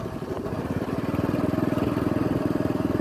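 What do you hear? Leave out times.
Motorcycle engine running at low speed along a rough dirt track, with wind buffeting the microphone.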